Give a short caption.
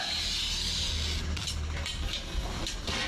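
A rooster crowing.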